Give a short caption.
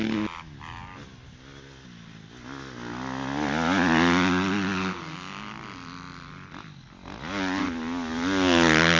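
Motocross dirt bike engines revving hard through the gears, pitch climbing and falling again and again over several loud passes, with abrupt changes in sound where the shots cut.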